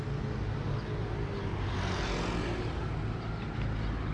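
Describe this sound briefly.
Street traffic: motor scooters and cars running along the road, a steady engine hum with several vehicles passing close.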